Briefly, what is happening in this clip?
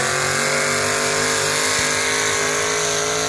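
Small-block V8 engine of a 4x4 pull truck running hard as it drags a weight-transfer sled.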